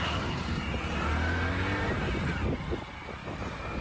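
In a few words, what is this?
motorcycle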